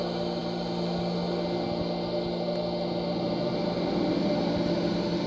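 A steady low hum with several held tones, like a machine or appliance running. One of the tones drops out about halfway through, and the higher ones grow slightly louder.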